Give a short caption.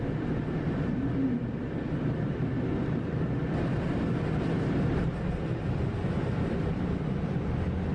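Inside a Kyoto city bus: its engine running and road noise, a steady drone as the bus drives along.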